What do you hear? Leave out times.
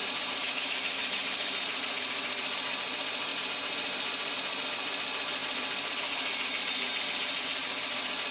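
Bandsaw running steadily with a high whine, cutting a wooden strip into angled segments on a crosscut sled.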